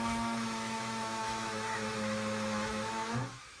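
A motor running with a steady hum. Its pitch rises briefly and then it cuts off near the end.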